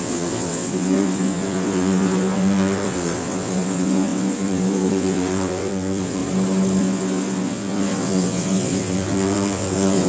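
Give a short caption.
Walk-behind petrol lawn mower engine running steadily while cutting grass, its note dipping briefly a few times as it works.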